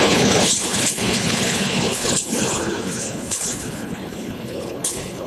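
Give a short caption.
Metal Beyblade spinning tops whirring and grinding on a plastic chair seat, with sharp metallic clinks as they strike each other. The whirring fades as the tops slow and drop out.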